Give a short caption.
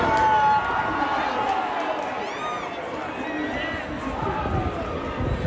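Racetrack crowd shouting and cheering through a horse race's stretch run.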